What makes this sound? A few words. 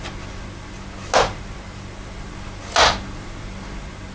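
knife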